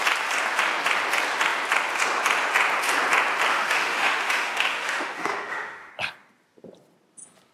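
Congregation applauding in a church hall, dying away after about five or six seconds, followed by a single thump.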